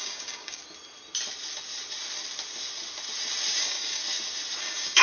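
Beef minute steak sizzling on the hot grate of a small gas grill. The sizzle drops away for a moment as the steak is lifted and turned with a fork, then comes back suddenly and louder once it lands on the grate about one and a half seconds in.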